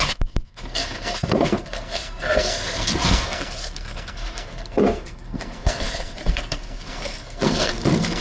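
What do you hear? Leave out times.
Unpacking noise: a clear plastic bag crinkling and rustling as it is pulled off.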